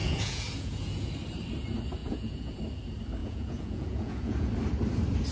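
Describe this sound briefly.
A train rolling past on the rails.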